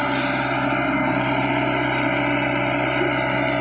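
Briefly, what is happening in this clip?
Sany SY55C mini excavator's diesel engine and hydraulics running steadily under load as the machine swings round.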